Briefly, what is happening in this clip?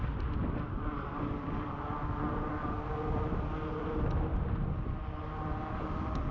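Wind rushing over a bicycle-mounted action camera's microphone while riding, with a steady hum underneath.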